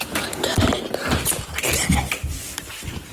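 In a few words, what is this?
handling noise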